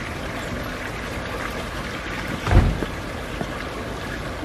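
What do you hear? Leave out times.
Water trickling and running steadily as the garden pond drains.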